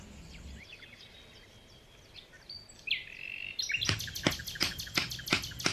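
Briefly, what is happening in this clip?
Songbirds chirping.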